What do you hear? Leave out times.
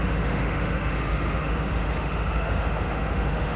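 Truck engine idling steadily, a constant low hum.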